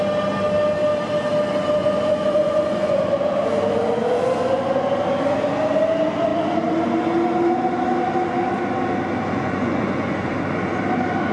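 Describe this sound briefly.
Madrid Metro electric train running through an underground station, with rail and wheel rumble.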